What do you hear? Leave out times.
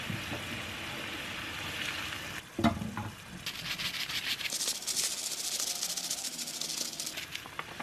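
Diced vegetables and minced pork sizzling in a nonstick wok while being stirred, with a few sharp knocks of the spatula against the pan.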